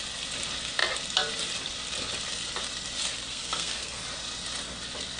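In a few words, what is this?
stirring spoon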